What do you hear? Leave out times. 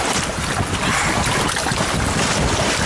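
A boat moving over choppy water, with wind buffeting the microphone and water splashing against the hull in uneven bursts.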